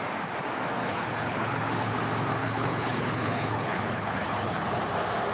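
Steady road traffic noise, with a vehicle's engine hum swelling through the middle.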